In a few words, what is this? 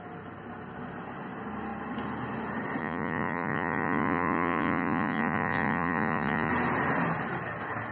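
truck engine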